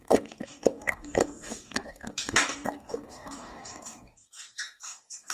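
Close-miked crunchy chewing of raw yardlong bean (sitaw), at about two crunches a second, becoming sparser and fainter in the last second and a half.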